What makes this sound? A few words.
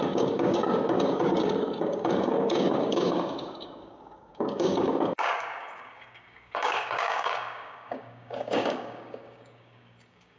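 marble run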